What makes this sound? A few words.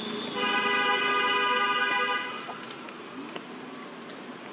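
horn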